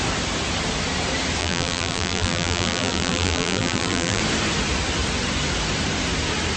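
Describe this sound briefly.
Steady, loud rushing noise of rain and wind hitting the microphone, with a deep low rumble and no distinct events.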